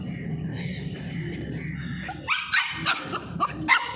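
A dog barking in a rapid run of short barks, about three a second, starting about halfway through.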